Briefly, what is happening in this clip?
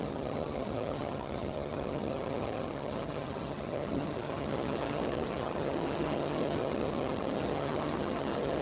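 Steady rush of choppy inlet water and wind buffeting the microphone, with a Dusky center console's single Evinrude 250 outboard running underneath as the boat passes.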